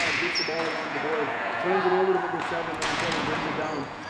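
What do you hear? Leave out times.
Ball hockey play on a hard gym floor: the ball and sticks clack and smack against the floor and boards again and again, ringing out in the large hall, with voices calling out over the play.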